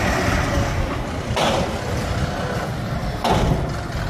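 Muck shredder machine running with a steady low hum, and a sharp knock about every two seconds, twice here.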